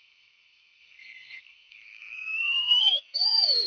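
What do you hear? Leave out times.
Wallcreeper singing.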